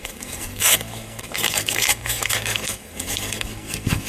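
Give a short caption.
Small paper surprise packet being torn open and unfolded.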